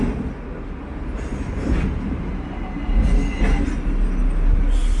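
Hong Kong double-decker electric tram running along its street tracks, heard from on board: a low rumble with a few knocks from the wheels, and a faint thin squeal about three seconds in.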